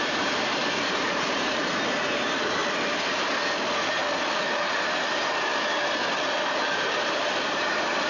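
CSX freight train's cars, boxcars then tank cars, rolling past at close range: a loud, steady rumble and rattle of steel wheels on rail, with a faint steady ringing tone over it.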